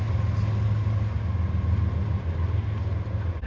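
GE freight diesel locomotives of a passing intermodal train, a steady low engine drone with track noise. About three and a half seconds in, it cuts abruptly to the lower rumble of another diesel-hauled train approaching.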